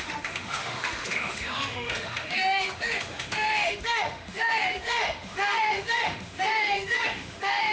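Voices in a busy restaurant dining room, with no words close to the microphone. From about two and a half seconds in, the voices turn louder and come in evenly spaced voiced pulses.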